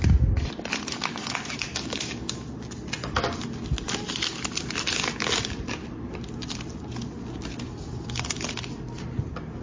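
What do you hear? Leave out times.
Cellophane wrapper of a trading-card cello pack being torn open and crinkled, with the cards handled.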